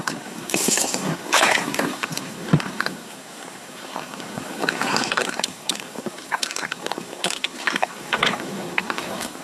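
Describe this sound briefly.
Water sloshing and splashing around a trout in a landing net at the water's edge, mixed with irregular close-up knocks and rustles as the net and gear are handled.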